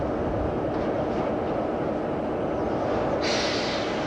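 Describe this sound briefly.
Passenger train running at speed, heard from an open carriage window: steady rail and wind noise.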